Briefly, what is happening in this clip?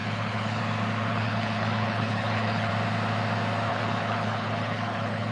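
John Deere 9600 combine and John Deere 4640 tractor running side by side while corn pours from the combine's unloading auger into the grain cart: a dense, steady machine noise.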